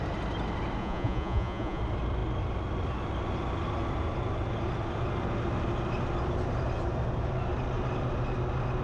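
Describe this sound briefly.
Steady low rumble of engines and road traffic heard from a moving bike in city streets, with wind noise on the microphone.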